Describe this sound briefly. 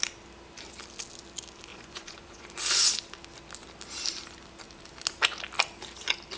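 Crispy fried chicken being bitten, chewed and pulled apart close to the microphone.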